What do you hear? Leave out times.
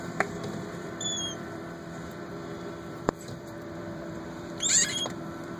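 A frog's distress cries as a garter snake holds it in its jaws.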